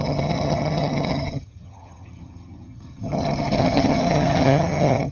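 Sleeping tabby cat snoring: two long rasping snores about two seconds each, with a quieter, wavering tone on the breath between them.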